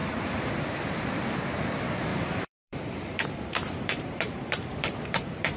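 Steady rush of a river running high and muddy after rain, with a strong waterfall. A bit under two and a half seconds in it cuts off, and a run of sharp, evenly spaced clicks follows, about three a second.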